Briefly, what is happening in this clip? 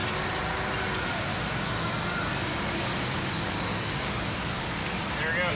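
Steady city street noise of traffic.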